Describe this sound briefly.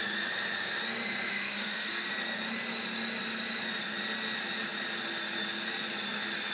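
Electric bowl chopper running continuously at full power, mincing raw chicken and zucchini to a paste.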